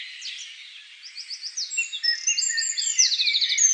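Several songbirds singing at once, with overlapping chirps and quick trills of evenly repeated notes that grow louder after the first second and a half.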